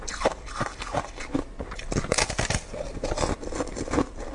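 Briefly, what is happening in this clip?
A person biting and chewing a block of frozen flavoured ice, with dense, irregular crunching and crackling that goes on without a break.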